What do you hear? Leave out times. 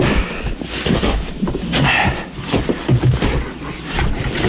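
Snow crunching and scraping with irregular knocks and rattles as a vintage Arctic Cat snowmobile is hauled by hand out of deep snow by its ski and bumper.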